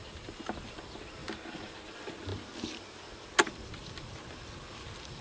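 Light knocks and clicks of a black plastic frame feeder being handled and lowered into a wooden hive body, with one sharp click about three and a half seconds in.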